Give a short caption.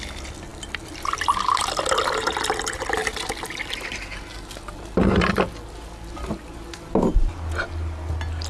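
Pomegranates crushed in a metal lever hand press.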